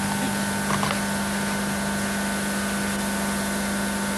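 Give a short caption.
Steady electrical hum in the recording, several constant tones held without change.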